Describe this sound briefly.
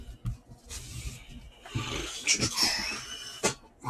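Someone moving about and handling things.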